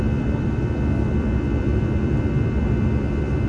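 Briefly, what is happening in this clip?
Airbus A320-214's CFM56 jet engines running steadily, heard inside the passenger cabin: a loud, even rumble with several steady whining tones above it.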